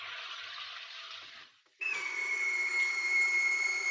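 SodaStream carbonator injecting carbon dioxide into a bottle of cold water: a hiss of gas that fades away. About two seconds in, a loud, steady buzzing whistle takes over as the bottle reaches full pressure and the relief valve vents.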